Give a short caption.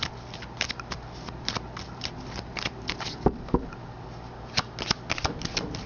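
A tarot deck being shuffled and handled by hand: a run of quick, irregular card clicks and riffles.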